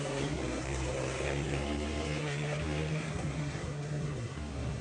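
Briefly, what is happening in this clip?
Racing ATV engines, Honda TRX250R two-stroke quads among them, running hard on the track and rising and falling in pitch.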